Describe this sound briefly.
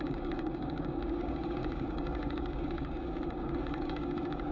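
Steady riding noise on a GoPro carried on a moving bicycle: a continuous rushing hum that keeps on without a break.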